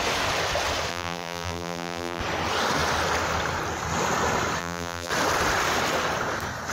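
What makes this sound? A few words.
waves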